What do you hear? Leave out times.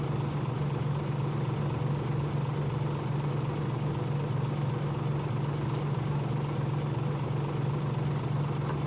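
Nissan Diesel KL-UA452MAN city bus's diesel engine idling steadily at an even pitch, heard from inside the bus.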